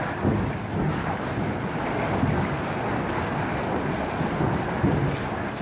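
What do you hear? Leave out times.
Hail and heavy rain pelting a flooded concrete car park: a dense, steady downpour hiss peppered with the small ticks of hailstones striking the ground.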